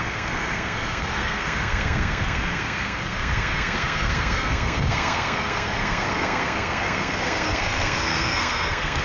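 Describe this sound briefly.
Wind buffeting the microphone in repeated gusts over a steady outdoor rumble of road traffic.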